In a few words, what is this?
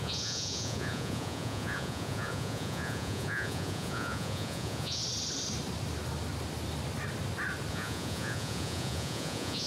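owl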